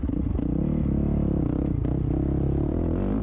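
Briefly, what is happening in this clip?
Motocross bike engine revving up and dropping off again and again as the rider works the throttle and gears around the track, heard from the rider's helmet.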